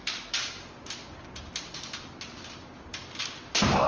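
Bamboo kendo shinai clicking and tapping together in irregular light clacks as two fencers probe with crossed blades. Near the end a sudden loud shout breaks in as an exchange begins.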